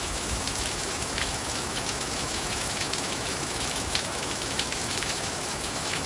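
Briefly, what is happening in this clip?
Steady rain falling on pavement and parked vehicles, an even hiss with a few brief low rumbles.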